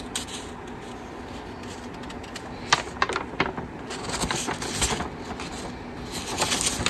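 Pages of a spiral-bound sketchbook being turned by hand: paper rustling and flapping with a few sharp clicks, starting about two and a half seconds in after a quiet stretch.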